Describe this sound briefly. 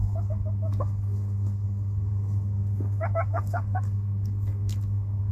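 Hens clucking softly in quick runs of four or five short notes.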